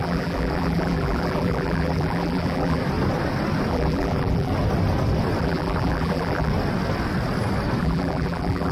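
Steady rush of wind over an action camera's microphone together with bicycle tyre noise on asphalt during a fast downhill descent.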